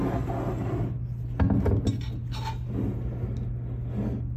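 Metal parts being handled during a vacuum test of a turbocharger wastegate: rubbing and light clinking, with a sharp cluster of clicks a little over a second in, over a steady low hum.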